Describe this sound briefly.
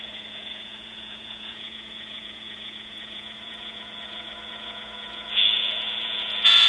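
QSI sound decoder in an Athearn AMD-103 (P42) playing its diesel start-up sounds through a small bare test speaker.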